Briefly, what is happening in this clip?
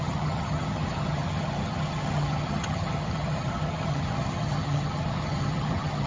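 Rice combine harvester's diesel engine running steadily at work, a constant low drone.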